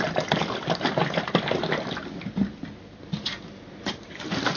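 Liquid plant nutrient sloshing and splashing in a bottle as it is handled, in quick irregular bursts. It eases off past the middle, where there are two sharp clicks, and picks up again near the end.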